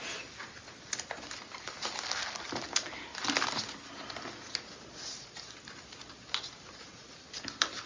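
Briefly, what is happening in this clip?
Paper banknotes rustling as they are riffled and tucked into a denim-covered cash wallet, with light clicks from the wallet's strap and clasp. The sounds come as scattered soft rustles and clicks.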